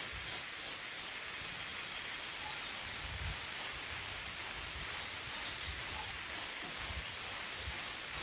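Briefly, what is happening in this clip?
A steady, high-pitched insect chorus with a fast, even pulse.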